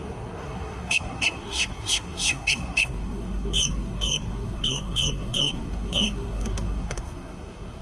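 Male boat-tailed grackle calling: a run of about seven loud, harsh, rasping notes, then about seven shorter notes that each drop sharply in pitch. A low steady hum sits under the second half and stops shortly before the end.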